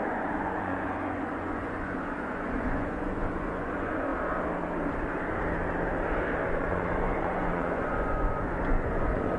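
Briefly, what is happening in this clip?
Jet engines of a Boeing 777 airliner running at low power as it rolls slowly along the runway.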